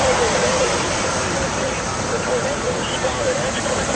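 A car passing close by on the street, over steady traffic noise, with people's voices in the background.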